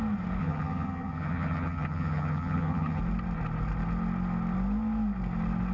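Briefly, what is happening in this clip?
Polaris RZR XP 900 side-by-side's twin-cylinder engine running hard on the dunes. It revs up to a high, held note, falls away as the throttle lifts, and climbs again, over and over, heard from inside the open cab.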